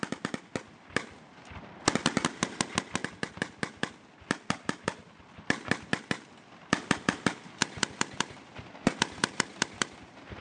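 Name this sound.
gunfire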